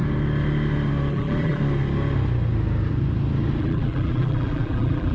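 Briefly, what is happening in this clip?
Quad bike (ATV) engine running while riding, its pitch rising and falling with the throttle.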